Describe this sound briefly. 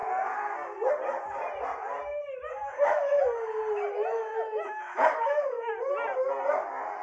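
Siberian husky howling in long, wavering howls that rise and fall in pitch, almost without pause.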